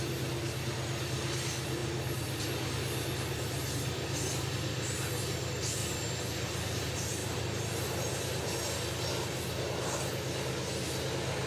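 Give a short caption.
Loaded coal hopper cars rolling past on a curve: a steady rumble of steel wheels on rail.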